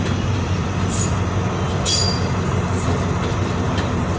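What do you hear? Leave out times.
Passenger train coaches rolling past on the rails with a steady low rumble and hum.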